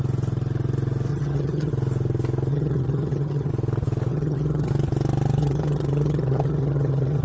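A small engine running steadily with a fast, even pulse, and a few faint knocks over it.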